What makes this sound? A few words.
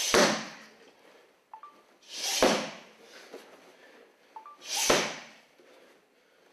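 kick pad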